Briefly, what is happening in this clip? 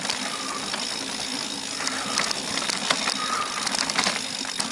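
Bicycle ridden along a dirt forest trail: tyres rolling over earth and stones, with a steady clatter of the bike rattling over bumps.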